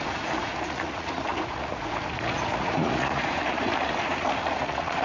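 Dump truck with trailer reversing slowly over gravel: its diesel engine running low under a fine crackle of tyres on gravel, with one short loud sound about three seconds in.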